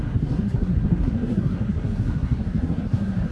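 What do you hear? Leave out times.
City street traffic noise.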